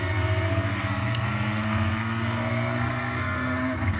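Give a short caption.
Triumph Spitfire race car's four-cylinder engine running at racing speed, heard from inside the open cockpit over a heavy, steady low rumble of wind. The engine note climbs and drops several times with throttle and gear changes.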